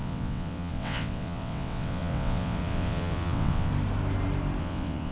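Steady low rumble of vehicle traffic, with a brief scratchy noise about a second in.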